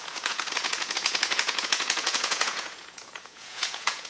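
Plastic bag of shredded cheese crinkling rapidly as the cheese is shaken out of it, for about three seconds, then a few short rustles near the end.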